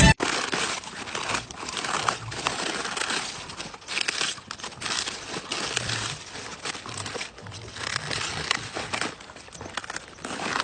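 A dog chewing raw vegetables: irregular crunching and crackling bites.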